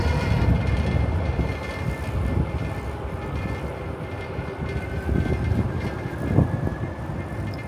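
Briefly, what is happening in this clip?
Wind buffeting the microphone of a camera mounted on a moving bicycle: a steady low rumble.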